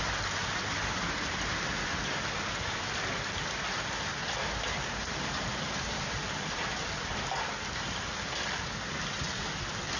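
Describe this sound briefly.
Heavy thunderstorm rain mixed with hail pelting a street and the surfaces around the balcony.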